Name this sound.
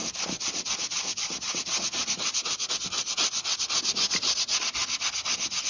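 brush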